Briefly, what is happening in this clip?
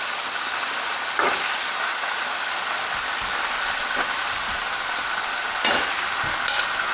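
Food sizzling in a frying pan on an electric stove while a spatula stirs it, with occasional scrapes and clicks against the pan and a few dull knocks.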